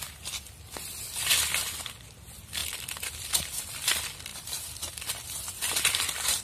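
Dry leaf litter and brush crunching and rustling in irregular bursts, one to three a second.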